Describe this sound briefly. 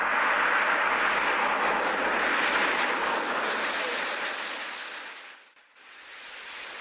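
Jet engines of a B-2 Spirit bomber (four General Electric F118 turbofans).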